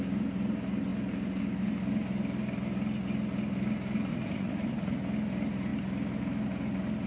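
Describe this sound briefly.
Belt-driven maize dehulling machine running with a loud, steady drone and hum while it strips the husks from maize kernels.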